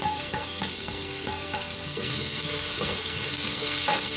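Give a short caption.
Chopped onion and garlic sizzling in hot oil in a stainless steel wok while a silicone spatula stirs them, scraping and tapping against the metal.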